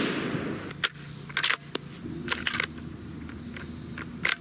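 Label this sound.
rifle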